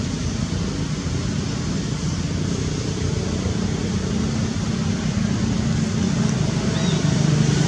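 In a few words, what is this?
bird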